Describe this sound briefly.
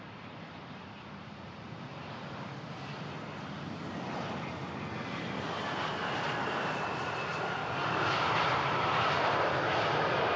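Volaris Airbus A320 jet landing and rolling out on the runway.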